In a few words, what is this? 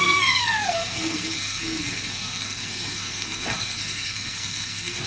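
singing voice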